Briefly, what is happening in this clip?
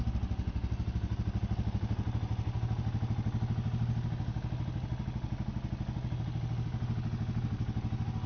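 Motorstar Cafe 400 motorcycle engine idling steadily, its exhaust beating in a rapid, even pulse.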